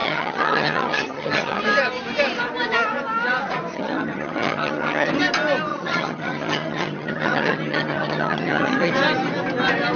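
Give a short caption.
Several voices chattering at once, an indistinct babble with no clear words.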